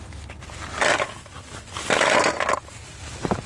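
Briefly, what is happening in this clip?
Large snails poured from a plastic bag into an aluminium cooking pot, their shells clattering against the metal and each other.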